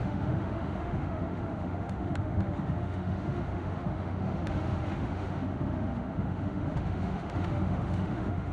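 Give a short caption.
Pusher tug's diesel engine running with a steady low hum as it pushes a barge, under the noise of wind on the microphone and water.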